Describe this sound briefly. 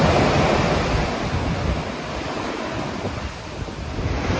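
Sea surf washing in and breaking around the concrete pilings of a pier, with wind buffeting the microphone.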